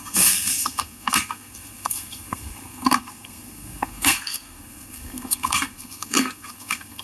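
Irregular small plastic clicks and taps from a BMW X5/X6/X7 (G05/G06/G07) centre air vent assembly being worked by hand with a thin pin and a small screwdriver, a few clicks sharper and louder than the rest.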